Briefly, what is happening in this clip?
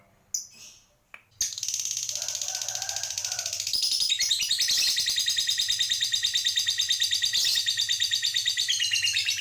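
Lovebird giving its long chattering trill ('ngekek panjang').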